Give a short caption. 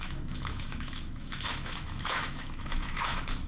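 Foil wrapper of a super jumbo pack of football trading cards crinkling and crackling as it is handled and torn open.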